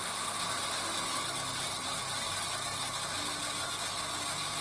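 Electric surface water pump on a pressure tank, its motor running steadily. With the taps shut it is building pressure in the tank.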